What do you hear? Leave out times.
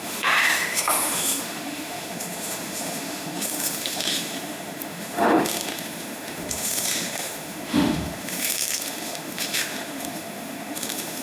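Wooden spatula stirring thick, sticky sourdough starter (levain) in a glass jar: faint soft squishing and scraping, with a few louder scrapes or knocks against the glass.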